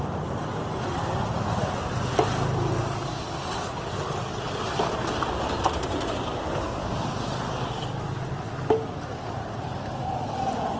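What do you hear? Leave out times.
Street traffic noise at a road construction site.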